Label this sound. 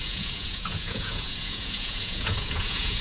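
sizzling butter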